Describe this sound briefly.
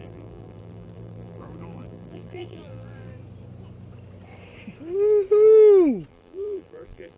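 Children's voices calling out.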